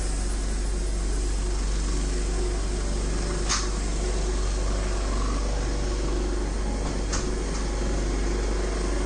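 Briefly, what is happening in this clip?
Airbus AS365 Dauphin twin-turbine helicopter running on the pad with its main rotor turning: a loud, steady rotor and turbine noise.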